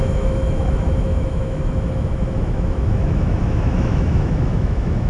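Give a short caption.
Wind rushing over an action camera's microphone in paraglider flight.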